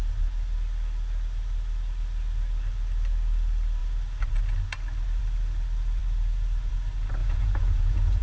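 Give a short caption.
Jeep driving slowly up a rocky dirt trail, heard as a steady low rumble through a camera mounted on its hood, with scattered clicks and knocks.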